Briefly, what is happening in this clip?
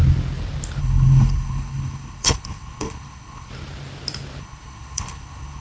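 Small metal clicks of a hook pick and tension wrench working the pin stack of a BKS Kurzzylinder 5-pin profile cylinder.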